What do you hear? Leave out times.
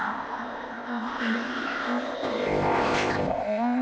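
Subaru Impreza rally car's turbocharged flat-four revving hard as it approaches at speed. The pitch climbs and drops several times through gear changes.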